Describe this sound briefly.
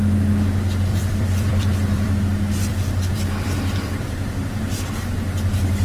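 Steady low hum in the background.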